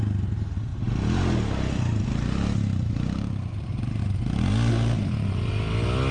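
Small off-road engines of a dirt bike and a sport quad running and revving close by, the pitch rising and falling several times, with the biggest rev swings about five and six seconds in.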